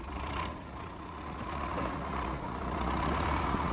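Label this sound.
truck engine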